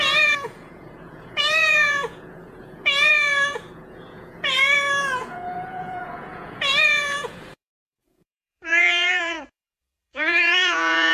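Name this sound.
cat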